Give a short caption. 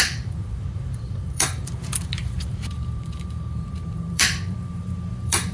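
Click-type torque wrench set to 90 Nm breaking over with sharp metallic clicks as the flywheel bolts reach torque, about eight clicks, mostly in pairs, some leaving a short ring.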